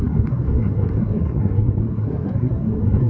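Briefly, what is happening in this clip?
Cabin noise inside an Airbus A330-300 airliner on approach to land with flaps extended: a loud, steady low rumble of engines and airflow with a faint whine over it.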